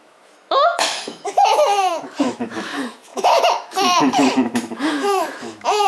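A baby boy a few months old laughing in a run of high-pitched bursts, each sliding down in pitch, breaking out suddenly about three-quarters of a second in and stopping just before the end.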